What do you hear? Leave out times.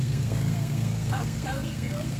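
Quad ATV engine running steadily, with a few short high calls over it.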